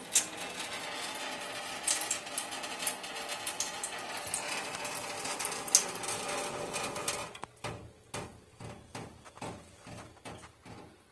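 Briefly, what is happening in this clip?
A thin stream of tap water trickling steadily into a stainless-steel kitchen sink.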